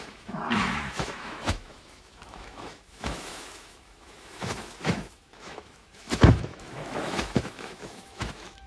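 A lioness grappling with a gemsbok in loose sand: irregular thuds, scuffs and scrapes of bodies and kicking hooves on the ground, the heaviest thud about two-thirds of the way through, with a short throaty grunt about half a second in.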